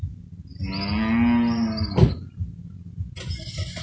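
A cow mooing once, one long call of about a second and a half, followed by a sharp click. A short burst of hiss near the end cuts off abruptly.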